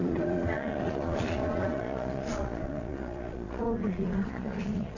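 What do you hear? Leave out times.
Electric passenger train pulling into a station platform and stopping.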